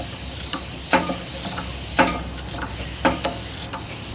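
Hand-operated boiler feed pump with a 1-inch stainless steel ram being worked by its lever, clacking about once a second with each stroke, over a steady hiss of steam from the boiler.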